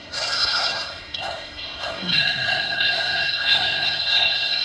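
Sound decoder of a model steam locomotive, run by DCC: a steady rhythmic chuffing of about one and a half beats a second. About two seconds in, a long multi-tone steam whistle starts and is held.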